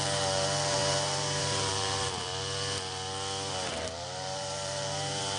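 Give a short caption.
Gas-powered string trimmer running at high throttle.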